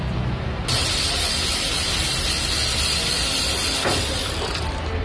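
Pneumatic air ratchet running on a transmission filter bolt: a loud, steady hiss of exhaust air that starts suddenly about half a second in and fades near the end, with a single click partway through.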